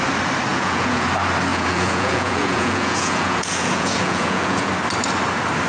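Steady low rumbling background noise with a hum. A sharp click from the caulking gun sounds about halfway through, then two quick clicks together about four and a half seconds in.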